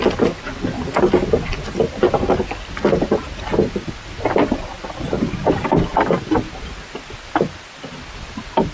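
Small waves slapping and splashing irregularly against the hull of a 17-foot lug-rigged sailing yawl under way, several slaps a second, with a sharper one past the middle and a brief lull near the end.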